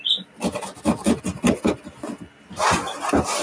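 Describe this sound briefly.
Folding pocket knife cutting open a cardboard box along its lid seam.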